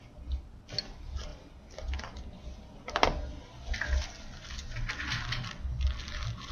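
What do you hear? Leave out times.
A plastic zip-top bag crinkling and rustling as it is handled and pulled open.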